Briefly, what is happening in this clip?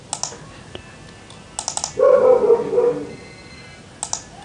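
Computer keyboard typing and mouse clicks, a scattering of sharp separate clicks.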